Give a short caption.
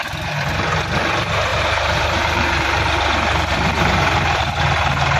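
Sonalika DI-50 RX tractor's diesel engine running steadily as the tractor pulls up out of deep mud onto the bank.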